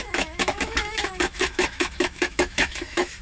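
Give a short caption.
Pancake batter being beaten by hand in a plastic jug.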